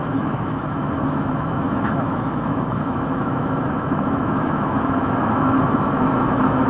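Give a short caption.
Car engine and tyre noise heard from inside the cabin while driving on the highway.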